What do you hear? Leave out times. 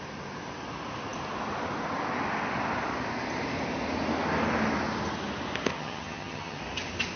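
A vehicle passing on a nearby road.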